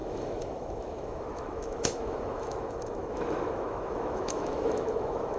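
Fireplace wood fire crackling, with scattered sharp pops over a steady rushing noise; one pop about one and a half seconds in is the loudest.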